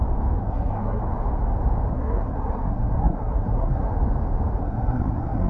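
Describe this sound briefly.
A car driving on city streets.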